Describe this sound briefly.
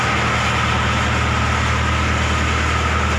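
Water pump of a riverside pumping station running noisily: a steady low mechanical hum with a high whine on top.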